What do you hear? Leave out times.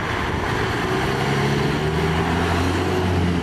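Diesel city buses running and pulling away from a stop, a steady mechanical drone.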